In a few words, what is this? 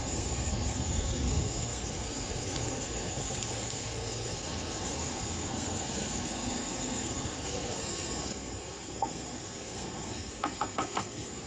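simmering pan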